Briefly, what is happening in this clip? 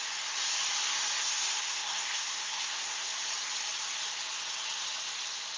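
An egg sizzling as it fries in a frying pan.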